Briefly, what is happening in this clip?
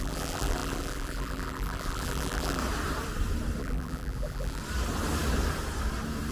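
Small waves washing up on a sand beach, with wind buffeting the microphone as a steady low rumble.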